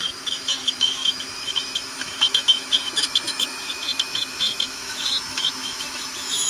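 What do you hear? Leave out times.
Handheld corded rotary tool running at high speed with a steady high whine.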